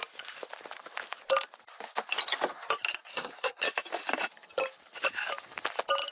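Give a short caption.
Small metal objects clinking and rattling: a busy run of irregular sharp clicks with a light ringing after some of them.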